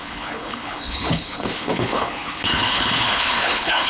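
A few dull thumps, then about two and a half seconds in a basketball broadcast on a TV comes in abruptly: arena crowd noise heard through the TV's speaker.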